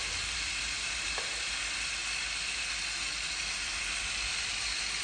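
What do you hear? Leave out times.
Vibratory bowl feeder running, with small parts chattering and rattling continuously over a faint low hum. Now and then a light click or knock sounds.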